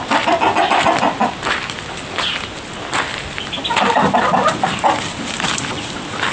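Chickens clucking in quick runs of short clucks, about a second in and again around four seconds in, with a longer drawn-out call near the end.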